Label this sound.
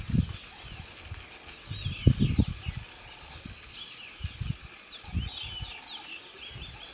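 insect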